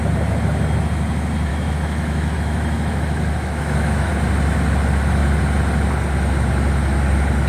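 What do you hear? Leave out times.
Large steel fishing boat's diesel engine running steadily at low speed while manoeuvring in to dock.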